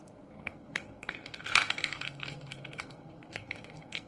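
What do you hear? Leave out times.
Small precision screwdriver turning screws out of a New Ray toy racing car's plastic chassis: faint, irregular clicks and scratches of the bit and handled plastic.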